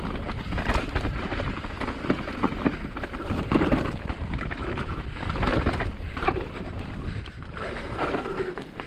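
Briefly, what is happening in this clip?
Specialized Enduro mountain bike riding down a dirt trail: tyres on the dirt, with frequent sharp rattles and knocks from the bike over bumps, and wind noise on the microphone.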